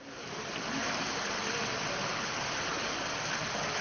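Steady rushing of water in a hippo pool, fading in over the first second and then holding even, with no distinct splashes.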